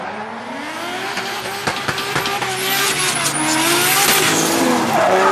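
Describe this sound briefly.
Nissan Skyline GT-R R33's RB26DETT twin-turbo straight-six revving up and down through a drift, with tyre squeal.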